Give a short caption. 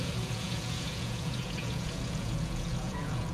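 Food deep-frying in a steel kadai of hot oil, with a steady sizzle and bubbling and a steady low hum beneath.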